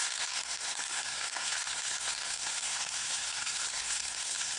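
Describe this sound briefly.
A few light clicks.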